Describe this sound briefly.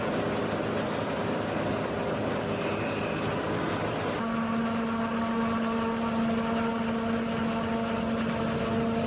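New Holland FX48 self-propelled forage harvester chopping standing corn under load. A steady droning machine tone sits over a loud, dense rushing noise.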